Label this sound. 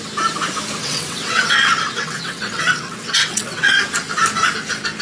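chicken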